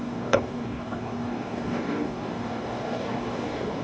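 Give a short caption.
Metal tongs and spoon scraping and clicking on a hot rolled-steel griddle top as seasoning paste is spread across it with a towel, over a steady background hiss with a faint hum.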